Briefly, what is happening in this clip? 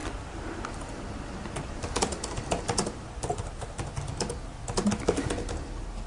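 Typing on a computer keyboard: quick, irregular keystroke clicks, some in short flurries.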